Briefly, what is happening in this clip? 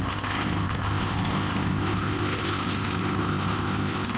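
Monster truck engine running steadily.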